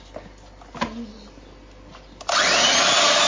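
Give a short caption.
A few clicks and knocks.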